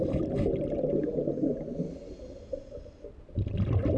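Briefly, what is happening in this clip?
Scuba diver breathing through a regulator, heard underwater.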